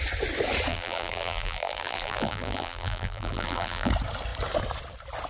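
A hooked fish thrashing and splashing in shallow water as it is pulled in to the bank on a line, a run of irregular splashes.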